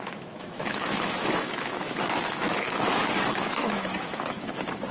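Plastic potato grow bag crinkling and rustling as it is gripped and pulled up off a block of soil. The rustling is loudest around the middle, then dies down.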